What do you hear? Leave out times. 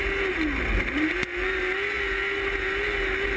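Onboard engine of a non-wing micro sprint car racing on a dirt oval. The engine note holds high and steady.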